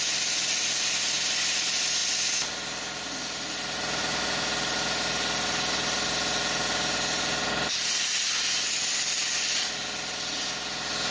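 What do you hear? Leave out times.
Plasma cutter cutting through a steel handsaw blade, its torch giving a steady, loud hiss. The hiss drops a few times as the cutting pauses and comes back with a sharp click.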